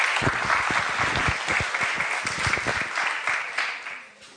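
A small audience applauding, dying away near the end.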